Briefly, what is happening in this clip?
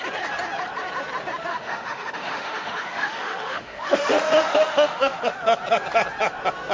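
Several men laughing together at a table.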